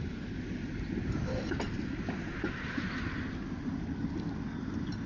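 Konstal 105Na two-car tram set running past on the loop track: a low rumble of wheels on rails, with a few sharp clicks and a hiss that swells about halfway through.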